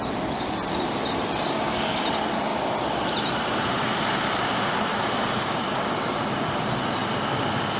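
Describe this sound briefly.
Heavy trucks and trailer units passing close by on the highway: diesel engines running and tyres on the road surface. In the latter part a deep engine drone comes in as a truck and trailer approaches.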